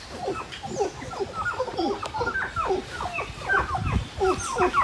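A flock of birds calling: many short squawks, each sliding down in pitch, overlapping several a second in a continuous chatter.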